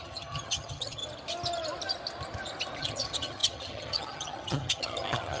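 Basketball dribbled on a hardwood court, a few irregular bounces, with short sneaker squeaks over low arena crowd noise.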